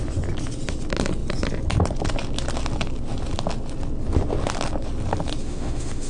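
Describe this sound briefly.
Blocks of gym chalk being snapped and crushed by hand into a heap of chalk chunks and powder: crunchy, irregular crackling with frequent sharp snaps.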